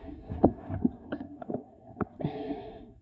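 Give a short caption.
LEGO pieces being handled: irregular small clicks and knocks.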